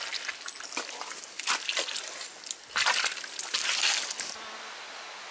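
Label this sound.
footsteps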